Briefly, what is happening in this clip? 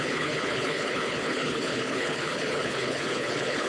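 Hair dryer running steadily, a constant blowing with a motor hum.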